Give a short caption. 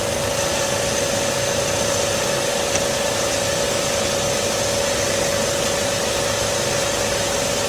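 Steady hum of running bench equipment, a fan or blower, with a constant mid-pitched whine that does not change.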